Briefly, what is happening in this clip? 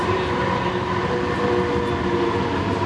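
Interior running noise of a Siemens S70 light rail car moving at speed: a steady rumble of wheels on rail with several steady humming tones over it.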